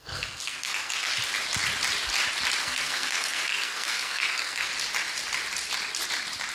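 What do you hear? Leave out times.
Audience applause: a few scattered claps.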